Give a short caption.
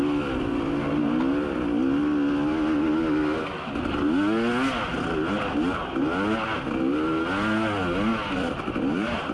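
A 300cc two-stroke enduro motorcycle ridden along a trail, heard close from the rider's own bike.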